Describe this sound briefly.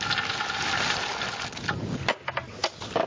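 Peanuts in their shells poured into a metal basin.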